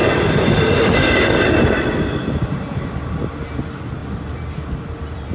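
LIRR bilevel C3 passenger coaches rolling past on the rails, wheel and rail noise with steady high-pitched ringing tones over a rumble. It fades sharply about two seconds in as the last car clears, leaving a low, quieter hum.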